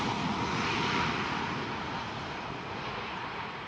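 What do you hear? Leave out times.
Boeing 737 jet engines passing close by. A high fan whine climbs a little in pitch as the plane approaches.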